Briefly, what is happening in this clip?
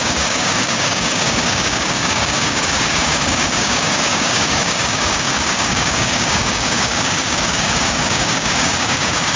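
Waterfall spilling in thin streams down a broad sloping rock face: a steady, unbroken rush of falling and splashing water, mostly a bright hiss with little deep rumble.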